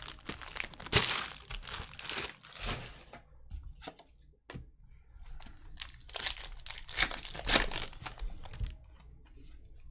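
Trading card pack wrapper being torn open and crinkled by hand, in two bouts of rustling a few seconds apart.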